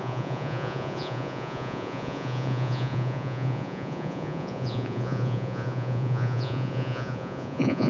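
A steady low motor hum runs throughout, with faint short bird chirps above it. About seven and a half seconds in come three short loud calls.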